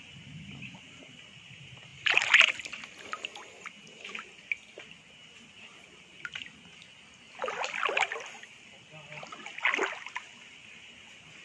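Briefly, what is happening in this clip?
Shallow stream water sloshing and splashing as someone moves through it.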